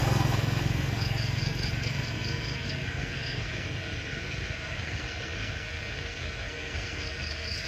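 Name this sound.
engine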